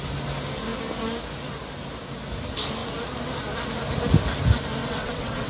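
Honeybees buzzing faintly as they fly in and out at the hive entrance, a steady wingbeat hum that swells and fades as bees pass close. There is a sharp click about two and a half seconds in and two low thumps about four seconds in.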